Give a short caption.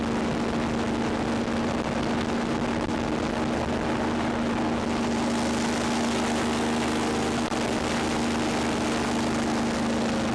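Airboat's engine and air propeller running loud and steady at speed.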